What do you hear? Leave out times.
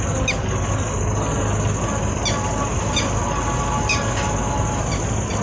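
Evening outdoor ambience: a steady high-pitched insect drone, about six short falling bird chirps, and the low steady hum of an approaching vehicle's engine.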